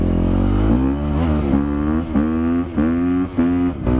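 Honda dirt bike engine running steadily, then pulling away under throttle. The revs climb in a series of short rising pulls, each broken by a brief dip.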